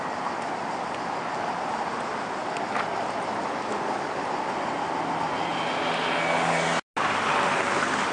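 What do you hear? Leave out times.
City road traffic passing alongside: a steady rush of car tyres and engines that swells as vehicles go by.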